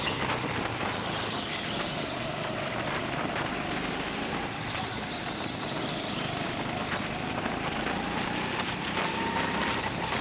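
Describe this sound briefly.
Go-kart running at racing speed, its whine slowly rising and falling in pitch as it speeds up and slows through the corners, over a steady rumble.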